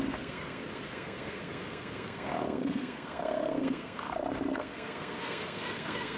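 Southern elephant seal bulls roaring as a threat display between rivals: three loud calls in quick succession, from about two to four and a half seconds in.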